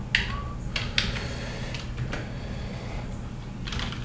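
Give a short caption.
Typing on a computer keyboard: irregular keystrokes in short scattered runs, over a low steady hum.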